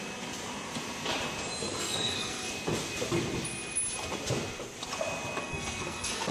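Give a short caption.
Automated cup-mask production line running: a steady high whine under irregular bursts of mechanical clatter and noisy air-like bursts from its conveyors, gantry arms and pneumatic cylinders.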